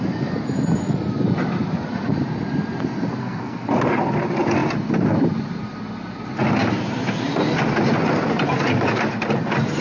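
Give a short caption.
Front-loader garbage truck running at the curb.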